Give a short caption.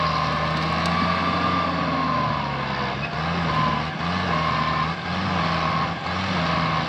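Kubota tractor's diesel engine working under load as the tractor pushes over brush and small trees. The engine pitch sags and recovers again and again, with a high whine over it.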